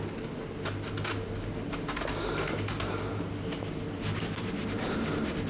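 Kitchen knife slicing a whole eggplant lengthwise in the hand, with faint scattered clicks and scrapes as the blade works through skin and flesh, the sharpest pair about four seconds in.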